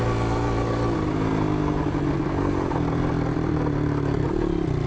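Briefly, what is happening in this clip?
Honda ATC 200ES three-wheeler's single-cylinder four-stroke engine running while being ridden, pitch rising and falling with the throttle.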